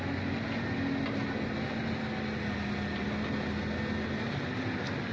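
Heavy diesel engine running steadily at a constant speed, holding a low, even pitch.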